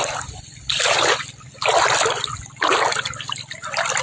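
Shallow seawater splashing and sloshing in short bursts, about once a second.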